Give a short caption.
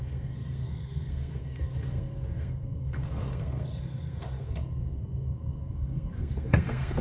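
Steady low hum inside a Rhaetian Railway passenger car, with a few sharp clicks and knocks as the coach's fittings are handled.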